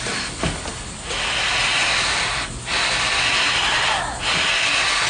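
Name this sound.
router sled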